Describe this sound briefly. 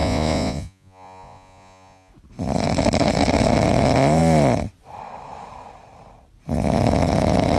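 A sleeping grey cat snoring with its mouth open.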